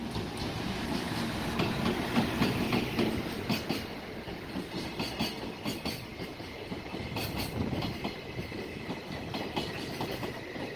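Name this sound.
freight train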